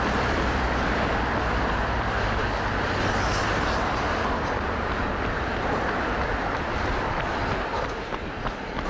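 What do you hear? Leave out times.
Motor vehicle engine running with steady road and tyre noise, the low engine hum shifting in pitch a few times.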